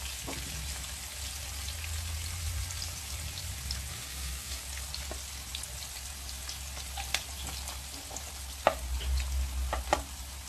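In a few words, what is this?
frying food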